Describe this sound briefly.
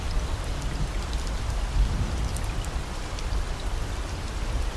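Steady rain falling on a surface, an even hiss with a low rumble that swells and fades a few times.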